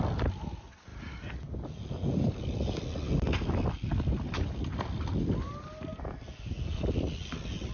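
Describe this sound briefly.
BMX bike riding on concrete: tyres rolling.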